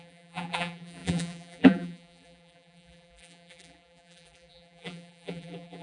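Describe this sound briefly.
Short plastic clicks and knocks from handling an HVLP paint sprayer's plastic motor housing and corrugated air hose while the hose is fitted. They are irregular.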